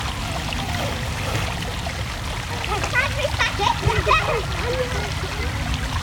Weikerlseestraße, Linz, Austria - Children direct and play with water flows. Its intense
This hillside has been constructed to channel water downwards from a pumped source at the top. The channels can be blocked by small sluice gates that dam the water behind them. Children get really serious about controlling the water flow, lifting the gates to send it in different directions, waiting for enough to build up before releasing to the next level and planning moves into the future. Arguments over what to do and who is to do it, get pretty heated. So adult.
Oberösterreich, Österreich, September 2020